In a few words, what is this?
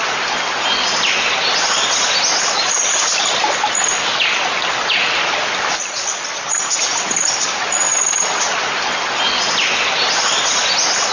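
birds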